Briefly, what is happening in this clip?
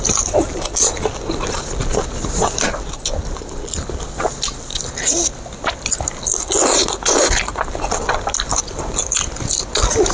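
Close-up sound of a person eating.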